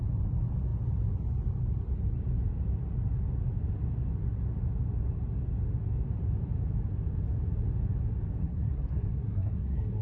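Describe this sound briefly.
Steady low road noise inside a car cruising at highway speed: tyres on pavement and engine hum as an even rumble.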